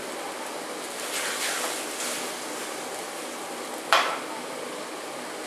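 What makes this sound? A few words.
cookware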